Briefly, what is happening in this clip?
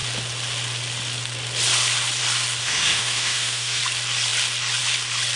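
Sauce sizzling in a wok of hot oil as liquids such as soy sauce and orange juice are poured in and stirred: a steady frying hiss that swells louder in stretches, over a steady low hum.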